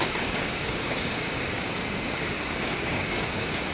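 Steady background hiss, with faint high-pitched chirping that comes in short runs, once near the start and again about three seconds in.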